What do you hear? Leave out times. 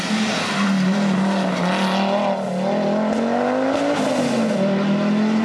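Audi quattro rally car's turbocharged five-cylinder engine driven hard on a stage, revving up and dropping back again and again through gear changes.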